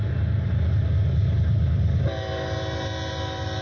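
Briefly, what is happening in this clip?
Approaching BNSF freight train led by an ES44DC diesel locomotive: the low engine rumble grows steadily louder over a steady ringing crossing bell.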